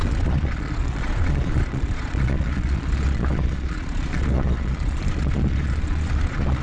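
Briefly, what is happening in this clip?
Steady low rumble of wind buffeting a microphone mounted on a moving recumbent trike, mixed with tyre noise from rolling on tarmac, and a few light knocks from the trike over the road surface.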